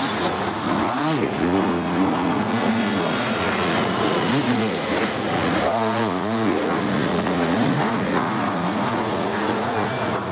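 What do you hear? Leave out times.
Sidecar motocross racing outfits' engines revving hard, the pitch repeatedly rising and falling as they accelerate and shift, with more than one outfit running at once.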